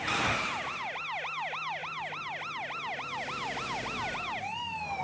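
Police car siren yelping, its pitch sweeping rapidly up and down about three times a second, then winding down in one slow falling wail near the end.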